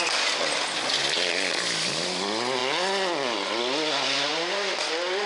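Škoda Fabia rally car's engine at high revs, its pitch climbing, dropping sharply midway as the driver lifts, and climbing again, with tyre noise from the loose dirt surface. About five seconds in the note turns steadier.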